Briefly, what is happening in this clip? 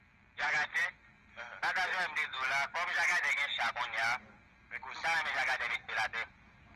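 Speech: a voice talking in phrases, with short pauses between them.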